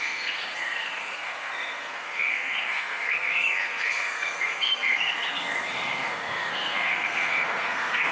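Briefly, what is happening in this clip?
Dawn chorus of many small birds chirping and singing, overlapping all the way through.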